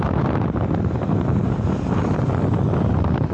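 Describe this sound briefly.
Wind rushing over the phone's microphone together with engine and road noise from a car driving along a highway, a steady loud rumble that flutters with gusts.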